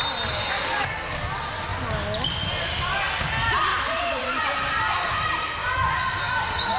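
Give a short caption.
Volleyball rally in a large gym: overlapping voices of players and spectators calling out, echoing in the hall, with the sharp smacks of the ball being hit.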